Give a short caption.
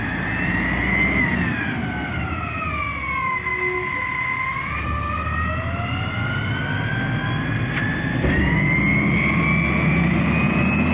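Autocar Xpeditor natural-gas garbage truck with a McNeilus Autoreach automated arm: a low engine hum under a steady hydraulic pump whine while the arm works the cart.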